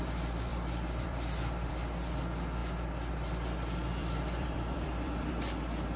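Steady low hum with faint rustling of disposable plastic gloves as hands press and roll soft cookie dough.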